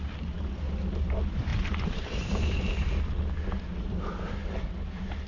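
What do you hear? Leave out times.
Yeti SB115 mountain bike rolling over dirt singletrack: Maxxis Minion DHR tires running with a steady low rumble, wind buffeting the handlebar microphone, and scattered rattles and knocks from the trail.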